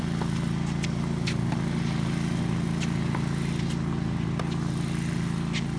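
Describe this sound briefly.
Tennis rally.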